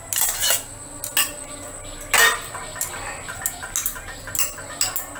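Metal spoon scraping and clinking against a stainless-steel bowl while thick yogurt is spooned out into a glass bowl. Scattered clinks, the strongest about half a second and two seconds in, with lighter ticks later.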